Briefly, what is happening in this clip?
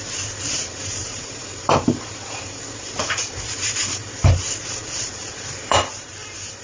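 Wooden rolling pin rolling out soft dough on a countertop: a quiet steady rubbing, broken by several sharp wooden knocks.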